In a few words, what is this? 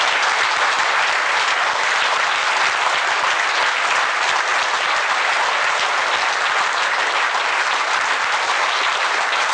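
applause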